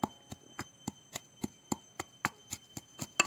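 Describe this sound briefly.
A long wooden pestle pounding garlic and green chillies in a small metal mortar.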